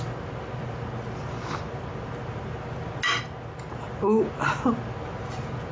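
Sounds of a person eating: a single sharp smack or click about two and a half seconds in, then three short vocal sounds close together.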